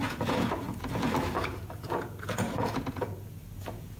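Irregular small clicks and rattles from a cooling-system pressure tester's bayonet coupling being twisted tight onto the adapter cone in a plastic coolant expansion tank, with handling of the hose and hand pump.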